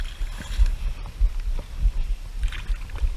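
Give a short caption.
Uneven low rumbling of wind buffeting the microphone, with faint small splashes from a hooked fish at the water's surface.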